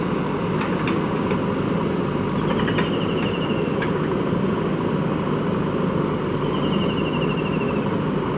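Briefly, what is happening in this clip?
JCB 3DX backhoe loader's diesel engine running steadily while the backhoe arm digs in mud.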